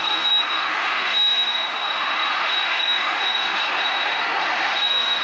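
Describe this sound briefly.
Jet airliner engines running on the ground: a steady rushing hiss with a constant high whine.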